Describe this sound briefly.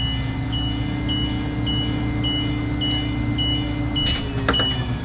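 Power Gear hydraulic leveling jacks extending during auto-leveling: a steady hum from the pump with the idling engine underneath, and a short warning beep repeating steadily.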